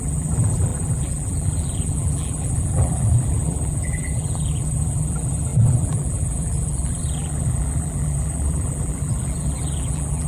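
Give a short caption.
Outdoor ambience with a steady high insect drone, faint short falling chirps now and then, and a low rumble underneath.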